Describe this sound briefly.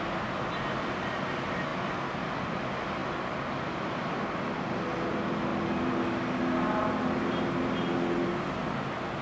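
Steady road traffic noise from cars driving over a bridge.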